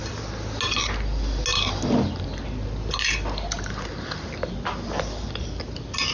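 Metal spoon clinking and scraping against a glass bowl while scooping up stewed beans, about five short sharp sounds spread out, with quiet chewing in between.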